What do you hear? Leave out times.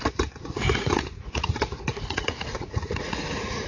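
Irregular light clicks and rustling from a phone being handled up close, fingers and a fabric sleeve brushing against it, with a couple of sharper clicks.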